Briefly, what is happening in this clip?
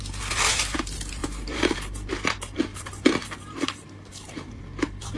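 Freezer frost being bitten and chewed close to the microphone.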